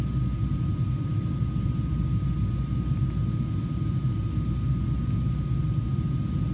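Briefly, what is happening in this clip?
Boeing 777-200 cabin noise in flight, heard from a window seat over the wing: a steady low rumble with a thin, constant high tone running through it.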